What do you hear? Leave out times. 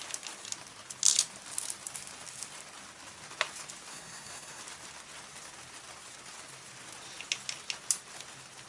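Hand tools and small metal parts clinking and clattering on and off.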